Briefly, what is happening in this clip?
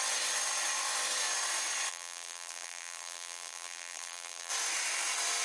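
Parkside cordless drill running steadily as a power feed, turning a milling machine table's feed screw through a push-on driving dog, with a steady motor-and-gearbox whine.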